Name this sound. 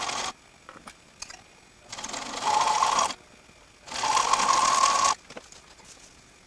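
serger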